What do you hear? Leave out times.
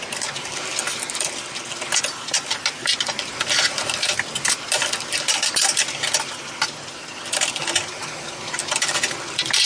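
Small screwdriver working the screws of a hard drive, out of a metal drive sled and into a plastic drive caddy: irregular light clicks and metallic clinks of the screwdriver tip, loose screws and brackets being handled.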